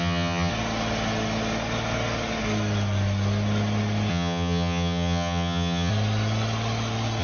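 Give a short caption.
Hino 500 dump truck's diesel engine working hard under load as the truck struggles for grip in slick red clay. Its steady note drops briefly in pitch a few times and recovers.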